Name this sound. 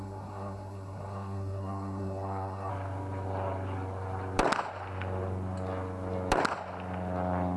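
pistol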